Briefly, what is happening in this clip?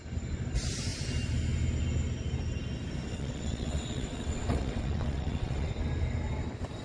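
Outdoor ambience: a steady low rumble.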